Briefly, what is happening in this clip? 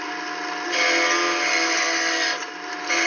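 Drill press running steadily as a Forstner bit bores into a walnut slab, in repeated bursts of cutting noise, one for each plunge of the bit.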